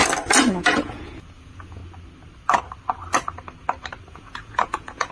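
Plastic filter cartridge of a Kangen water ioniser being twisted in its housing. It starts with a loud rubbing, scraping rustle in the first second, then gives scattered sharp plastic clicks as it turns and seats.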